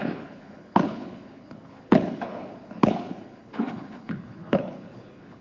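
Padel ball hit back and forth with rackets in a quick rally. About five loud, sharp pops come roughly a second apart, each ringing briefly, with a few fainter knocks of the ball in between.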